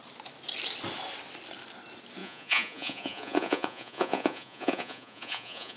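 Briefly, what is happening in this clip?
Crushed blended ice being bitten and chewed: irregular crisp crunches.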